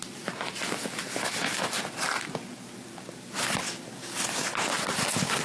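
Stiff paper mailer and its packing material rustling and crackling as a hand digs inside the package. Faint at first, then louder crackling with a few sharp snaps in the second half.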